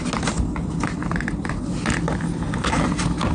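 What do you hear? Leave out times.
Stiff clear plastic blister packaging being pulled open and handled.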